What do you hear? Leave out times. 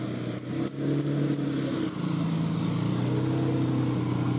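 Lamborghini Murciélago's 6.2-litre V12 running at idle through its exhaust.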